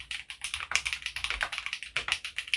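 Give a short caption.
Typing on a GMMK Pro mechanical keyboard with lubed Holy Panda tactile switches, a polycarbonate plate and GMK keycaps.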